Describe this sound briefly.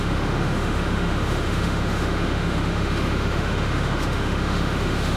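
Vehicle engine idling: a steady low hum, with a few faint ticks over it.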